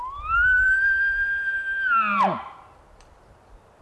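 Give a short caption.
Elk bugle.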